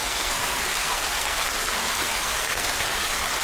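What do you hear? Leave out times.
Steady rain with scattered faint drop ticks, used as the masking track of a subliminal that hides affirmations beneath it.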